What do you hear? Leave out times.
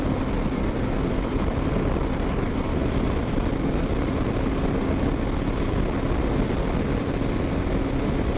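Single-cylinder motorcycle engine running under way, with steady wind and road noise; the sound changes abruptly a few times, as from one riding shot to the next.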